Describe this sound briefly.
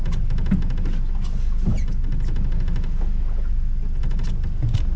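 Wind buffeting an exposed camera microphone: a loud, steady low rumble with scattered crackles.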